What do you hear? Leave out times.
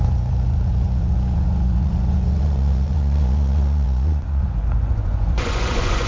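Ford Escort Mk2 RS2000's tuned four-cylinder engine with twin side-draught carburettors, driving on the road.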